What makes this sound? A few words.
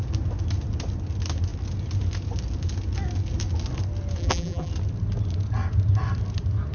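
fire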